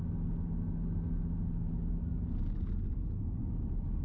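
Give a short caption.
Car cabin noise while cruising at highway speed: steady tyre and road rumble with a droning engine note.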